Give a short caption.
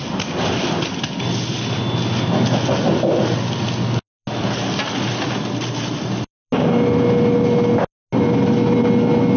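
Bakery work sounds in several short spliced shots: scattered knocks and taps.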